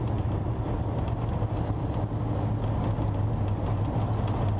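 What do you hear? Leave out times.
Vintage dirt-track stock car's engine running steadily at part throttle, heard up close from the hood next to its air cleaner, with no hard revving.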